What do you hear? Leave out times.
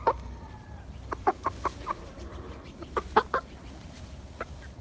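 A hen clucking in short, separate clucks that come a few at a time.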